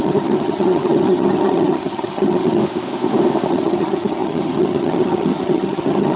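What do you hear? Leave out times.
Steady, dense rattling buzz from a hand-made 16mm sound film being projected.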